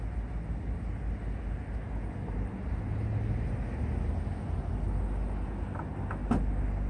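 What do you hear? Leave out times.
2017 Corvette Grand Sport's 6.2-litre V8 idling steadily while its power convertible top folds down.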